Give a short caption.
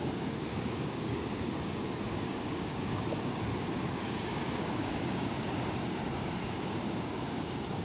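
Sea surf: waves breaking offshore and washing up over sand and rocks in a steady rushing wash.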